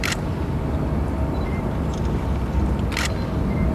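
Two short, sharp clicks about three seconds apart, over a faint low outdoor rumble.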